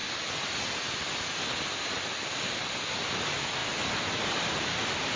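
A 40A air plasma cutter's torch cutting through sheet metal: a loud, steady hiss of the compressed-air plasma arc, unbroken throughout.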